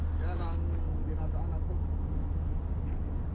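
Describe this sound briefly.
Steady low drone of a Renault delivery van's engine and road noise, heard from inside the cab while it drives at highway speed.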